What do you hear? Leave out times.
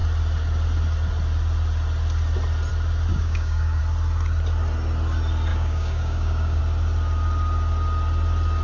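Blue Bird Vision school bus engine idling with a steady low drone.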